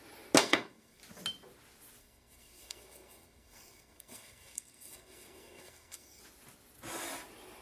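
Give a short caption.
Metal lathe tooling being handled with the machine stopped.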